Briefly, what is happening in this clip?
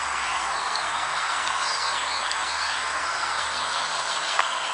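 Steady outdoor background hiss.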